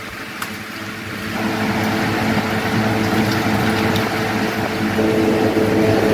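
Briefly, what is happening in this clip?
Water sloshing and splashing as raw mutton pieces are rubbed and rinsed by hand in a steel bowl of water.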